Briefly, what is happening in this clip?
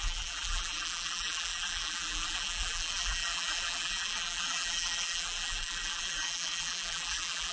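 HVLP spray gun hissing steadily as it atomises Plasti Dip onto a truck's body panels, with a low hum underneath.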